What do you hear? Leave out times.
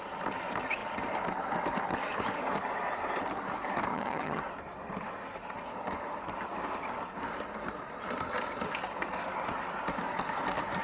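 G scale model train running along garden track, heard from on board the wagon.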